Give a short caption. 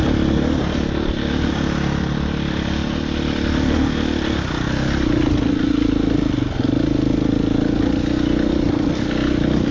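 Husqvarna FE 250 four-stroke single-cylinder enduro engine running under load at fairly steady revs while the bike is ridden along a trail.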